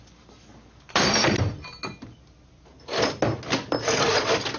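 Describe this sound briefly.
Broken television screen glass.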